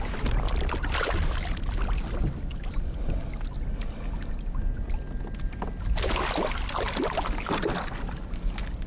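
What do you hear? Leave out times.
Water splashing and sloshing around a kayak as a hooked red drum thrashes alongside.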